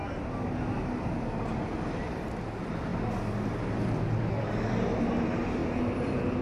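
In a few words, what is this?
street traffic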